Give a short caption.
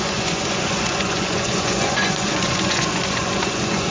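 Hot oil and an egg sizzling in a carbon-steel wok over a gas burner, with a metal ladle knocking against the wok a few times.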